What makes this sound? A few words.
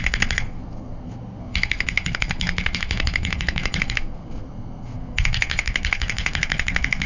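keyboard switch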